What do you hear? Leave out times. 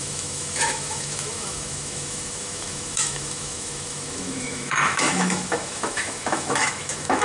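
A steel spoon scraping and tapping in a nonstick kadai as the stir-fried cabbage and corn is scooped out into a glass bowl, with a faint sizzle from the still-hot pan.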